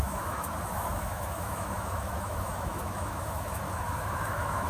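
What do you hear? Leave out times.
Distant rumble of an approaching diesel freight train led by two EMD SD70M locomotives, steady and low.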